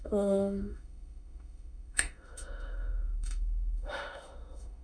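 A woman's brief hum near the start, one sharp click about two seconds in, then a soft breathy exhale lasting over a second.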